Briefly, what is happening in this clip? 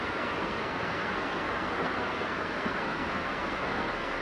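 Steady rushing of a mountain creek's running water, with a few faint ticks.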